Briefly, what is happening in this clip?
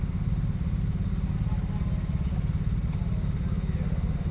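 Large diesel engine of a heavy-haulage abnormal-load rig running steadily at low revs as the multi-axle trailer creeps forward, with a few faint clicks and clatter.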